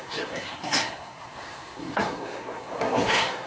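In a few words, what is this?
plastic film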